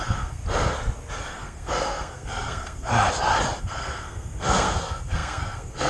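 A person panting hard, close-up: quick, regular breaths about every half second, the heavy breathing of a rider winded after a rocky climb.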